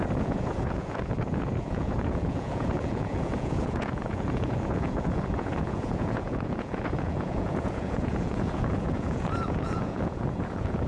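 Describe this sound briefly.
Wind buffeting the microphone held out of the window of a moving steam-hauled train, over the steady running noise of the carriages on the rails.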